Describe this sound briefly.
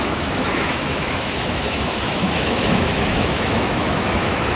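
Sea surf breaking and washing over a rocky shore.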